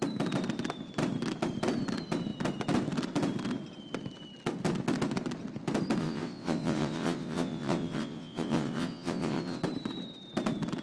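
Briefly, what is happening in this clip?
Fireworks display.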